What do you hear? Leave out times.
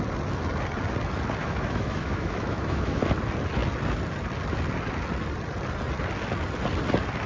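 Wind rushing over the microphone of a car driving at highway speed, mixed with tyre and road noise.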